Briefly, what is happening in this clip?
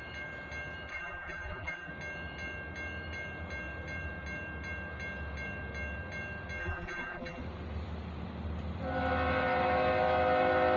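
Diesel freight locomotive horn sounding the grade-crossing pattern as a CSX manifest train led by an ES44AH and an ES40DC approaches.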